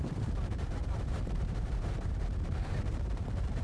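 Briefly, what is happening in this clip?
Strong wind buffeting the microphone.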